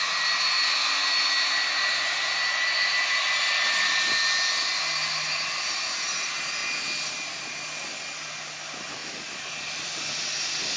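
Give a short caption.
Jet airliner passing low overhead.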